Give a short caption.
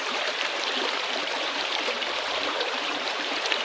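Flowing water rushing steadily and evenly.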